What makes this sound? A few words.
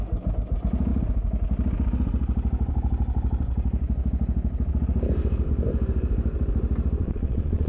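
motorcycle engine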